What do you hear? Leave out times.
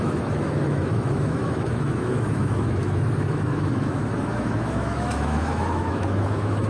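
Road traffic.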